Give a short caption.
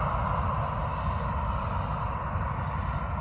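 Steady, distant engine drone that slowly fades, over a low rumble.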